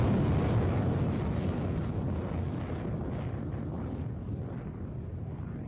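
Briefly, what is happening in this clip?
Short-range ballistic missile's rocket motor at launch from a rail car and in its climb.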